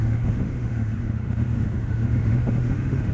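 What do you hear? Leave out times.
Quad bike (ATV) engine running steadily at low speed, a continuous low hum, with a brighter hiss over it in the later part.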